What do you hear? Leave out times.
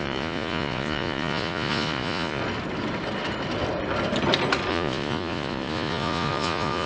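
Ore buckets of an 1897 mine aerial ropeway travelling along the cables, with a continuous rolling noise.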